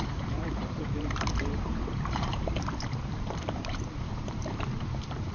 Palūšė, Lithuania, a soundscape
on the footbridge